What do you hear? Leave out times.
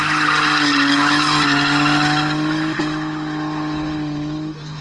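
Car engine held at high revs while the car drifts, with tyres skidding on loose, dusty ground.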